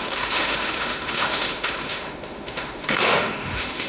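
Plastic bag crinkling as it is snipped open with scissors and handled, then a louder rustle about three seconds in as a helmet face shield is pulled out of it.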